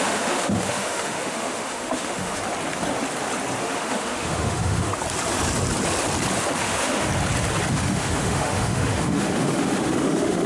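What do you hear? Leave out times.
Small sea waves washing over a stony shore.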